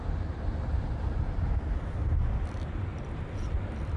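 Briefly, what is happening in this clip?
Wind rumbling on the microphone: a steady low buffeting noise.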